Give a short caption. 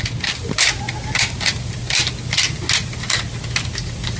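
Plastic 3x3x3 Rubik's cube being scrambled by hand.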